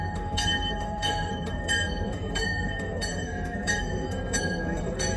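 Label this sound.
locomotive bell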